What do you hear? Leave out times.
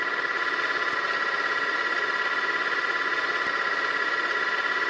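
A steady buzzing drone of several high tones with a fast flutter, unbroken and even in level.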